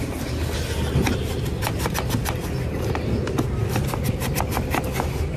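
Damp microfiber rag wiped over the hard plastic trim of a cloth car seat: rubbing with a quick, uneven run of sharp clicks and ticks, over a low steady rumble.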